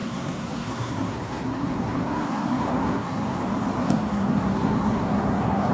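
Road traffic: a motor vehicle going by, its noise growing gradually louder, with a couple of faint clicks.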